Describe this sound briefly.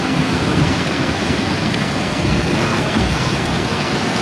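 Busy city street ambience: a steady hiss of road traffic.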